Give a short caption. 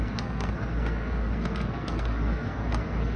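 Toy train cars rolling along a plastic track: a steady rumble and hiss with scattered small clicks.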